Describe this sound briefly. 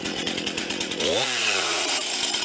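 STIHL chainsaw cutting through a small ash tree at full throttle.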